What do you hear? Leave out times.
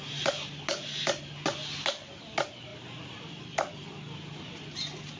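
Cleaver chopping vegetables on a wooden chopping block.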